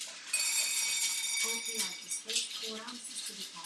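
Homemade Raspberry Pi cat feeder dispensing dry kibble: its dispensing mechanism runs with a steady high whine for the first couple of seconds while kibble rattles down into the bowl in a dense stream of small clinks. It stops about half a second after the end.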